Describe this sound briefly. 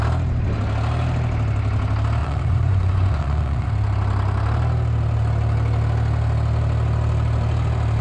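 Old farm tractor engine running.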